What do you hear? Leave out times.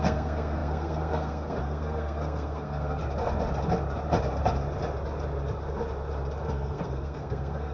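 Kubota M6040SU tractor's diesel engine running steadily under load while it drags a tillage implement through the soil.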